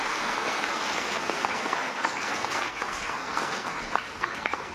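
Audience applauding, a dense steady clapping that thins out to scattered separate claps near the end.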